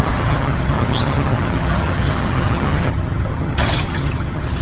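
A hooked carp thrashing and splashing at the water's surface, with the sharpest splash nearly four seconds in, over a steady low rumble.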